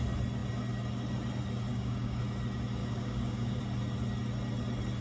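Steady low hum of room tone, with one light click at the very start as the phone in its plastic case is handled.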